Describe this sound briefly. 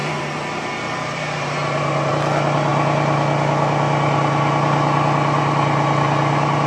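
Supercharged 3800 V6 of a Pontiac Grand Prix GTP, newly fitted with Speed Daddy headers, running steadily at idle as heard at the exhaust tip.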